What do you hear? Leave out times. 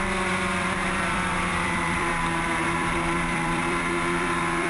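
Kawasaki ZX-6R 636 inline-four engine running hard at high revs, heard from a camera on the bike under a steady rush of wind.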